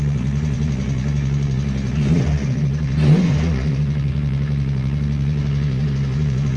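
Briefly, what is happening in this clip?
Benelli Patagonian Eagle's V-twin engine idling steadily.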